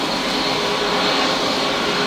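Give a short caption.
CFM LEAP-1B jet engines of a Boeing 737 MAX 8 on its landing rollout: a steady rushing noise with a faint hum, slowly growing a little louder.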